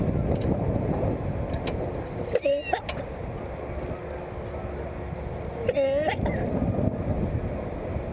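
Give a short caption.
Loud, steady wind rushing over the microphone of an open ride capsule as it swings through the air.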